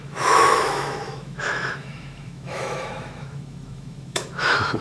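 A man breathing hard after the effort of closing a #3.5 Captains of Crush hand gripper, with four heavy, gasping exhales about a second apart and a sharp click about four seconds in.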